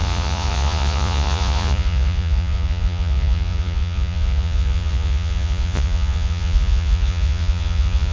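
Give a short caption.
Mercedes-Benz 280SE 4.5's V8 idling steadily through a new stainless steel exhaust with no exhaust leaks heard, warming up after a month of sitting.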